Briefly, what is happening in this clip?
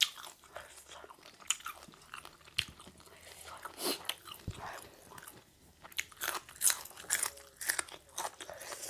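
A person chewing and crunching food close to the microphone.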